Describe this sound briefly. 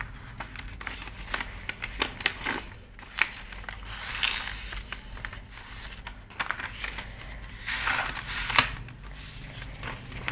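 A sheet of paper rustling and crinkling in irregular spells as hands slide it, fold it over and press the creases flat.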